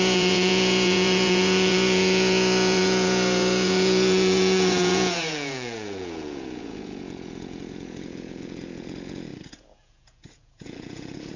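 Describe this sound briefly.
Mitsubishi TL261 26cc two-stroke brush cutter engine running at a steady speed.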